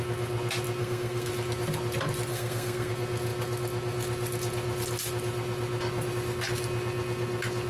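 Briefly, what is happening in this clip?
Scattered light clicks and scratches of small screws and laptop parts being handled as the hard drive is screwed in, over a steady low hum.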